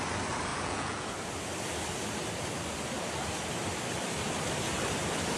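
Creek water rushing steadily over rocks, a constant hiss-like flow.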